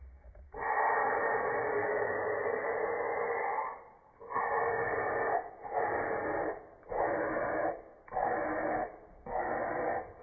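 Loud breathy hissing from a person: one long rush of breath starting about half a second in, then shorter ones roughly every second and a quarter.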